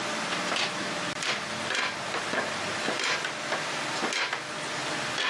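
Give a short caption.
Loose pine planks knocking and clacking against each other and the wooden frame as they are laid down and shifted into place: about a dozen sharp, irregular wooden knocks over a steady background hiss.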